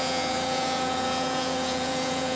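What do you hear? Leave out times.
Delta DJ-30 jointer running with a steady whine while a board is fed edge-down along the fence over the spinning cutterhead.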